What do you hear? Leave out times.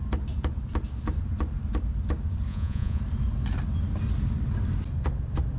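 Meat cleaver chopping roast meat on a chopping block.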